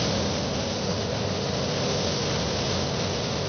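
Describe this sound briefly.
Gravity-feed compressed-air paint spray gun hissing steadily as it sprays clearcoat, with a low steady hum underneath.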